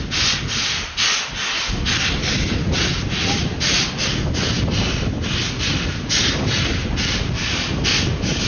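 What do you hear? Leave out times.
Standing steam locomotive C11 123 with its steam-driven air pump working.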